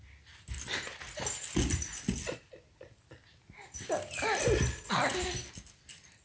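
A baby vocalising in short sounds that slide up and down in pitch, about three and a half seconds in. Before that there is a second or so of rustling with a sharp bump.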